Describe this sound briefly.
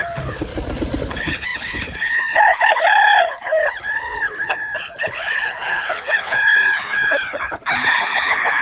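Gamefowl roosters crowing and clucking, many calls overlapping one another throughout.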